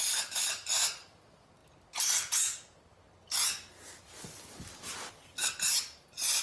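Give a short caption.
Aerosol cleaner spraying through a thin straw nozzle into a crankshaft's journal oil holes in about nine short hissing blasts, flushing out debris and metal bits.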